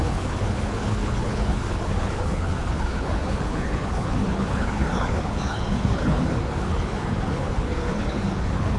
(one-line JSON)
{"title": "lisbon, jardim da estrela - soundcheck, church bells", "date": "2010-07-03 20:00:00", "description": "soundcheck for concert by radio zero, nearby churchbells at 8pm", "latitude": "38.71", "longitude": "-9.16", "altitude": "83", "timezone": "Europe/Lisbon"}